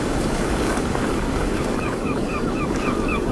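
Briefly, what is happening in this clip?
Sea waves and wind making a steady rush.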